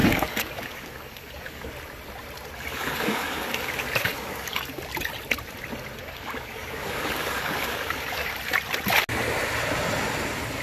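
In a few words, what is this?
waves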